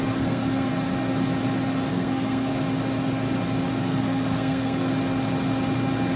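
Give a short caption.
Toshiba BTD-200QF CNC horizontal boring mill running under power while its rotary table turns: a steady machine hum with one strong low tone and fainter higher tones over a hiss.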